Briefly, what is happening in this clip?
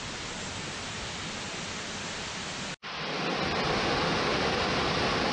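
Steady rushing of West Burton Falls (Cauldron Falls), a small waterfall pouring into a plunge pool.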